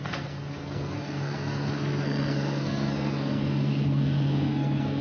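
Engine running steadily at one even speed, a low hum that grows somewhat louder through the middle.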